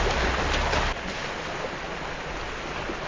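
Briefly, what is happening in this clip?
Kia Sportage 2.0 turbo diesel SUV driving through a shallow stream, its wheels throwing up loud splashing water over the engine note, with several abrupt jumps in the sound.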